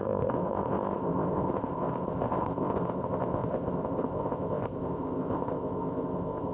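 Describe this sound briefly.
Steady, muffled rushing and rumbling of shallow seawater, picked up by a camera submerged under water.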